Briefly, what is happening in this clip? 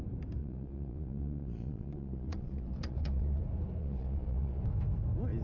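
Steady low rumble of a coach's engine and road noise heard from inside the passenger cabin.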